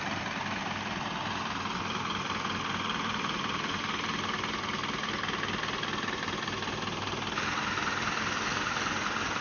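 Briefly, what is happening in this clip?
Engine of an old Mitsubishi light dump truck idling steadily.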